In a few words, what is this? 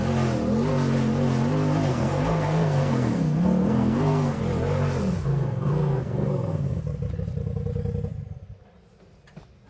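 UTV engine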